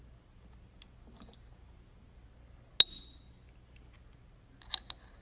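Aluminum jig pieces being set into a steel mill vise: a single sharp metal clink with a brief ring about halfway through, then a quick double clink near the end, with a few faint taps before them.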